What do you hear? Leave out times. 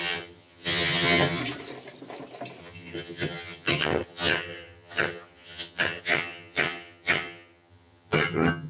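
Instant ramen being cooked: a plastic noodle packet crinkles amid sharp clicks and knocks.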